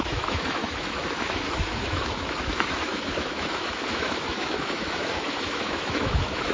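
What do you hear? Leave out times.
Water gushing steadily from a pump's outlet pipe and running along an irrigation channel, flowing strongly now that the broken pipes have been replaced.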